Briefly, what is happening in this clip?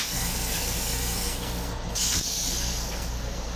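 LIRR M7 railcar toilet flushing: several short bursts of rinse-water spray into the stainless-steel bowl as it empties. Under them runs the steady hum of the moving railcar.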